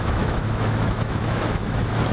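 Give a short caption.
Honda Valkyrie F6C's flat-six engine running at cruise under loud, steady wind rush on the microphone.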